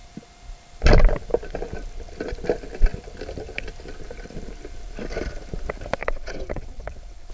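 Muffled underwater sound picked up by a submerged camera: a loud low thump about a second in, a sharper knock about two seconds later, and scattered clicks, crackles and short bubbly rushes.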